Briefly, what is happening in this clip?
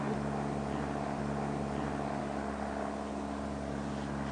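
Piper PA-28 Cherokee single-engine light aircraft flying overhead, its piston engine and propeller running steadily.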